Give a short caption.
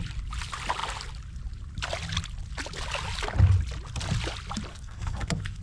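A hooked fish splashing at the surface right beside a kayak, in several short bursts of splashing as it is fought and brought to the boat.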